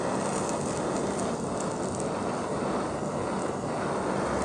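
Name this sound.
gas torch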